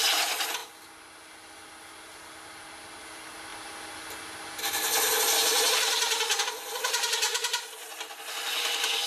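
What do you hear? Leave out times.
Hollowing tool cutting inside a spinning Alumilite cast-resin globe on a lathe: a steady scraping hiss that comes in three long stretches.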